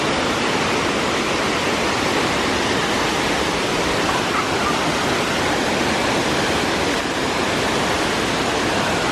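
Loud, steady rush of water from a rocky stream's rapids and a waterfall.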